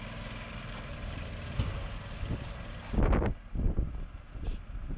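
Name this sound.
reversing alarm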